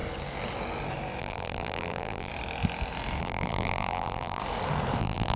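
Distant ASP glow engine of a Spacewalker RC model airplane droning overhead, its pitch wavering as the plane flies past. Wind rumble on the microphone grows from about five seconds in, with a single sharp knock about three seconds in.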